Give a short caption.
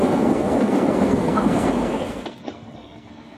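Electric train running on jointed track.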